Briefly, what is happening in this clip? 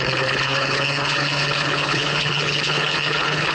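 Motorcycle engine running while riding, its pitch rising again and again as it accelerates through the bends, over a steady rush of wind and road noise.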